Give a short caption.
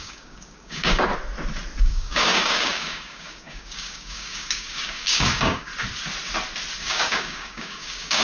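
Irregular rustling and crinkling of craft materials being handled.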